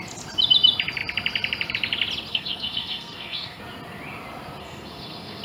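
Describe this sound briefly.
Woodland songbirds singing.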